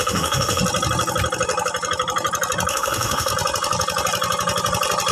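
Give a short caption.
Quick G600 hand tractor's single-cylinder diesel engine running steadily under load while tilling, growing louder as it comes closer.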